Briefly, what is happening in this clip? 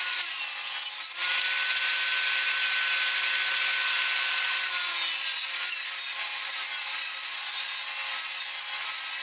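Benchtop table saw ripping a long weathered board. A few knocks of handling come first.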